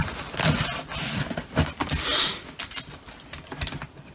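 Packing tape on a cardboard box being cut with a utility knife and peeled back by hand: scattered sharp clicks, scrapes and rustles of tape and cardboard, with a short scraping rip about two seconds in.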